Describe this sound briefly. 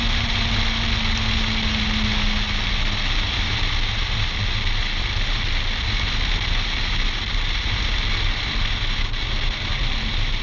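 Turbocharged four-cylinder car launching off a drag-strip start line and accelerating flat out, heard from inside the cabin.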